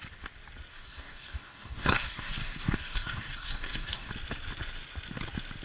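Mountain bike running fast down a dirt singletrack: a low rumble of tyres and wind with frequent irregular knocks and rattles from the bike. The loudest jolts come about two seconds in and again just before three seconds.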